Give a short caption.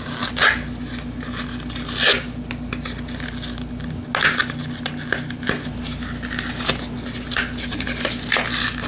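Small plastic cable packaging being handled and opened: scattered sharp crackles and a faint rustle between them, as a cable is worked free of its wrapping.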